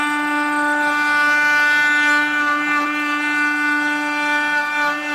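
Small router with a chamfer bit, mounted under a chamfering table, running steadily at speed with a constant, even whine.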